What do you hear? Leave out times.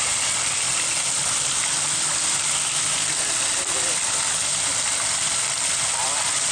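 Fountain jets splashing steadily into a stone basin, a constant rushing of water. A few faint, brief voice sounds rise over it now and then.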